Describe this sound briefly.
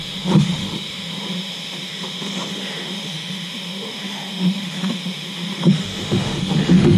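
Scattered knocks and bumps from a flathead catfish being handled and lifted in a small boat.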